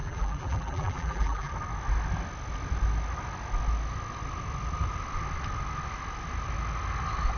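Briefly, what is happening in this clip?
Wind buffeting an action camera's microphone, an uneven gusty rumble with a faint steady hiss above it.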